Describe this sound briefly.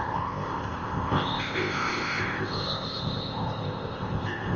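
A basketball dribbling on a hardwood gym floor, with sneakers squeaking in short high bursts several times, over a steady din of players' and spectators' voices in the hall.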